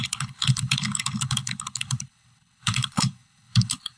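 Typing on a computer keyboard, faint: a quick run of keystrokes for about two seconds, a short pause, then a few more keystrokes near the end.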